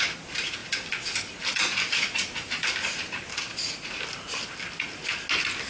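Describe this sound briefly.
A small dog's claws clicking and pattering on a hardwood floor as she trots and scampers about, with a person's footsteps among them.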